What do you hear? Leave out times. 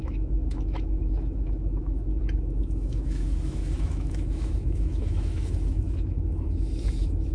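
A person chewing a mouthful of burger, with wet mouth clicks, over a steady low hum in a car cabin.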